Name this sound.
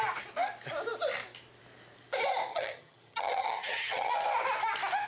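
baby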